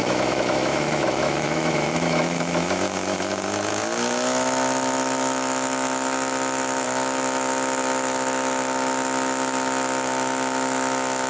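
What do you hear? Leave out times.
MVVS 8cc (.49) two-stroke glow engine swinging a 13x5 Zinger prop, running extremely rich just after a cold start.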